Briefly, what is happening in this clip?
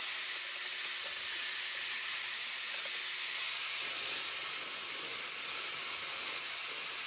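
Electric drill running steadily with a paint-mixer attachment, stirring a can of wood stain. It gives a continuous high whine that shifts slightly in pitch a couple of times.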